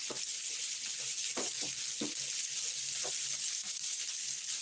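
Half-boiled thambakaya pieces frying in oil in a kadai, with a steady sizzle and a handful of short scrapes and knocks of a spoon stirring them.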